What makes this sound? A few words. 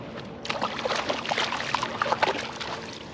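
water splashing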